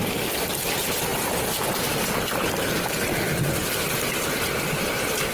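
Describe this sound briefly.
Tap water running into a sink and over a wet Yorkshire terrier's coat as hands rub and rinse it, with small splashes.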